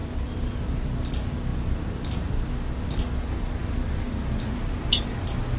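About half a dozen faint, sharp clicks, roughly a second apart, from a computer mouse being clicked, over a low steady room hum.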